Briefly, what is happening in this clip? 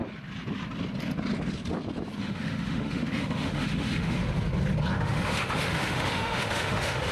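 Bulleid Battle of Britain class steam locomotive 34067 Tangmere working hard uphill with a passenger train.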